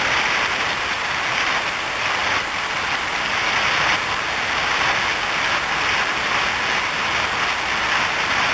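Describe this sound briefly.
Steady rain falling, an even hiss that holds without letup.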